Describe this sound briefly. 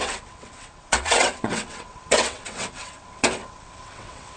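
A metal hand digging tool striking and scraping stony, diamond-bearing gravel at the bottom of a narrow hand-dug mining pit.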